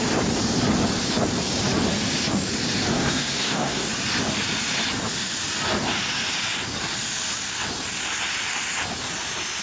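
Miniature steam locomotive drifting in with steam escaping at the cylinders: a loud, steady hiss of steam with regular puffs through it.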